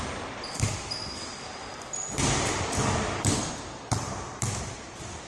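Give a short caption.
Basketballs bouncing on a hardwood gym floor: many irregular thuds echoing in a large hall, with short high squeaks now and then.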